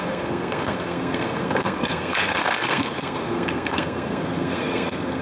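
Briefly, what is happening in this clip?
Clear cellophane bag crinkling and foil-wrapped chocolate eggs rustling as hands rummage through them.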